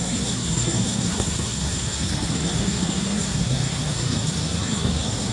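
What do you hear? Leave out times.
Steady outdoor ambience.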